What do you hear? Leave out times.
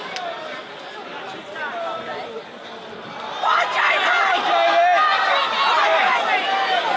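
Boxing crowd: spectators' voices shouting and calling out over one another.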